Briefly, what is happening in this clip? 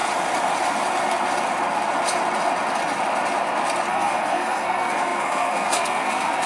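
Electric pottery wheel running at a steady speed, an even motor hum and whir, with a few faint ticks from hands working wet clay on the spinning head.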